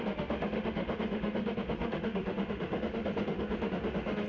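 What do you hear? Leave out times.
Steam locomotive hauling a freight train and working hard under steam, its exhaust beats coming in a fast, even rhythm and growing slightly louder as it approaches.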